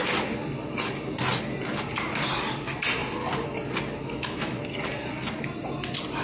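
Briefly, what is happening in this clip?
Eating sounds of galbitang: irregular light clicks of a metal spoon and chopsticks against an earthenware bowl and side dishes, with brief chewing and slurping noises in between.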